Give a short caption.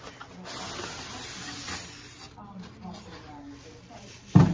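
Cardboard shipping box and its packing being handled and pulled open.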